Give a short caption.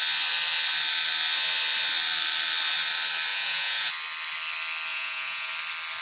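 Small battery-powered pressure washer pump whining steadily as it sprays water against the fins of an aluminium air-conditioner evaporator core, with a hiss of spray.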